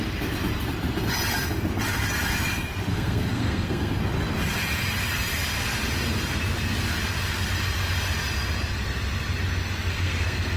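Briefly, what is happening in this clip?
CSX freight train cars rolling past on the rails with a low steady drone.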